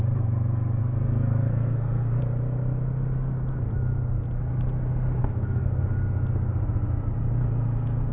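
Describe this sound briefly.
Yamaha MT25 parallel-twin motorcycle engine running under way, its note dropping and rising a few times with the throttle.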